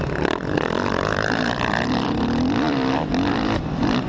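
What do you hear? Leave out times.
Racing quad's engine heard from the rider's helmet, revving up and falling back over and over as it accelerates and shifts. Occasional sharp knocks cut through.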